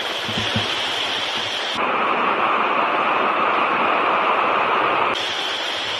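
Mountain stream rushing over cascades and small waterfalls, a steady rush. About two seconds in it switches suddenly to a louder, fuller rush for about three seconds, then drops back. Low wind gusts buffet the microphone briefly about half a second in and again near the end.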